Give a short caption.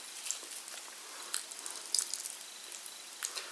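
Close-up eating: a man chewing and biting into chicken and flatbread, with many short, irregular mouth clicks and crunches.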